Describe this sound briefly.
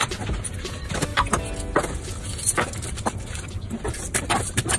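Scattered light clicks and taps, a dozen or so, of hand work on a plastic cutting board: metal fish-bone tweezers handled and set down, and coarse salt scattered over fish fillets.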